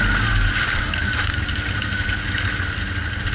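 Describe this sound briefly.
ATV engine running steadily on a muddy trail, its note wavering slightly with the throttle, with a steady high whine above it and a few scattered clicks.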